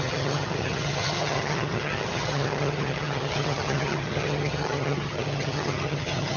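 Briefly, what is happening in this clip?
BNSF double-stack container train passing close by at speed: a loud, steady rolling noise from the steel wheels of the loaded well cars running over the rails.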